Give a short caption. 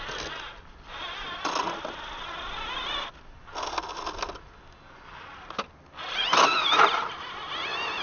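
Whine of an RC scale crawler truck's small electric motor and gears, wavering up and down in pitch with the throttle, broken by several abrupt cuts.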